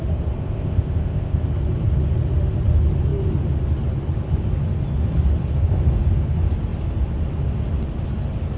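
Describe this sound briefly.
Steady low rumble of a ČD railjet Siemens Viaggio Comfort passenger coach running along the line, heard from inside the coach.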